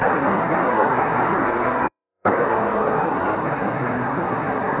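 Steady road and engine noise of a car driving, heard from inside the cabin. The sound cuts to silence for a moment about two seconds in, at an edit in the recording.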